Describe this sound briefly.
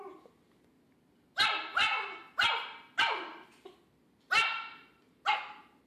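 An 11-week-old Yorkshire Terrier puppy barking.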